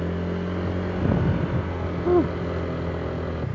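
Motorcycle engine running steadily as the bike rides along at low speed, its note shifting near the end. There is a short rattle about a second in and a brief higher tone about two seconds in.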